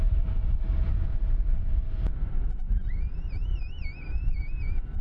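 Airport apron noise: a steady low rumble with wind buffeting the microphone. A little after the midpoint, a high warbling tone wavers up and down for about two seconds.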